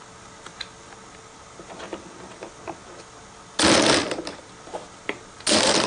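Poker chips clicking together as they are picked up and stacked, then two louder, brief clatters of chips about two seconds apart.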